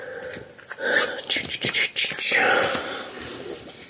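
Trading cards being gathered up and slid across a cloth playmat: irregular paper rustling and scraping, loudest about two and a half seconds in.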